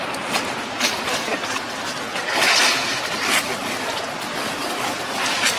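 Steady outdoor hiss with a few short rustles and clicks; the loudest is a brief rustle about three seconds in.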